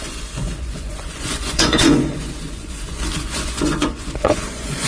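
A few sharp clicks and knocks of the juicer's parts being handled while the peel bag is fitted and fixed with magnets: a loud pair about two seconds in and two more later.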